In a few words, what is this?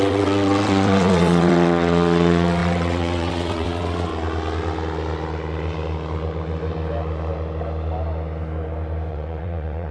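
airplane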